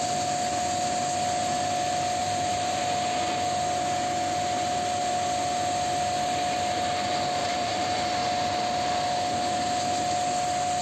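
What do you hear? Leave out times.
Pressure washer running, its water jet hissing against the finned condenser coil of a split AC outdoor unit as the coil is cleaned, with a steady whine under the spray.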